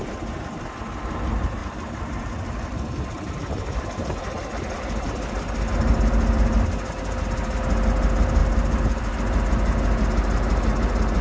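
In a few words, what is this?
truck engine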